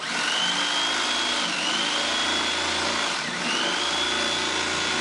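Electric carving knife running as it cuts through thick case foam: a steady motor whine and buzz, the whine dipping briefly twice.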